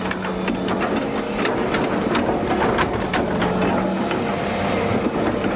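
Excavator's diesel engine running steadily while it digs, with irregular knocks and clatter from the bucket working the ground.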